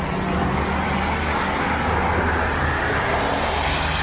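City street traffic on wet pavement: tyres hissing as a car passes about three seconds in, over a steady low hum.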